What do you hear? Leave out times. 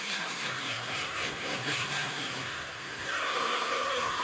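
Pneumatic right-angle die grinder with a small sanding disc grinding MIG weld seams flush on the steel sheet-metal trunk floor, its whine rising and falling as it is pressed into the metal and eased off.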